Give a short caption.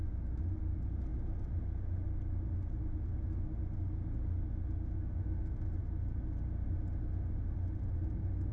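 Motorhome on the move: a steady low engine and road drone that holds the same level and pitch throughout, with no gear changes or revving.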